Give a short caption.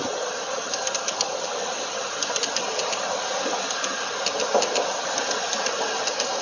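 Large-scale garden model railway double-stack container well cars rolling past on the track: a steady rolling hiss with many sharp clicks from the wheels on the rails.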